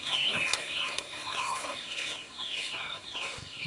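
Chicks peeping in the background: a steady run of short, high peeps, each falling in pitch, several a second.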